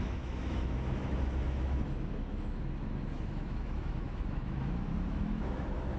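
Bus engine and road noise heard from inside the moving bus's cabin, a steady low rumble. The engine note rises about four seconds in.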